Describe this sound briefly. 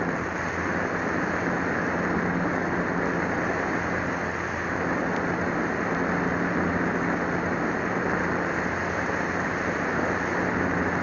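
Steady drone of an RC plane's motor and propeller mixed with wind rush, heard through a small camera riding on the plane in flight.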